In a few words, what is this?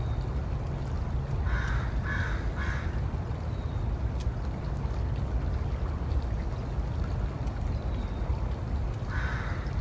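bird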